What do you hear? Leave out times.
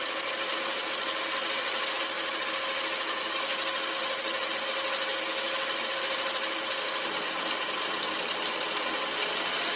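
Milling machine's end mill cutting steadily across the top of a metal block held in a vise, with several held tones in the cut. A few clicks come first.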